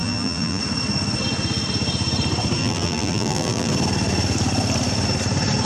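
A motor engine idling, a steady fast low throb that grows slightly louder partway through, with a thin steady high whine above it; it cuts off abruptly near the end.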